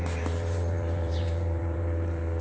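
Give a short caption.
Small single-engine propeller plane flying over.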